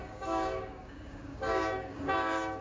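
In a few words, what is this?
freight train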